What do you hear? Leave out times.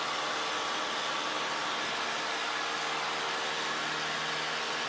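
Cub light aircraft's engine and propeller opening up to full throttle for a takeoff run.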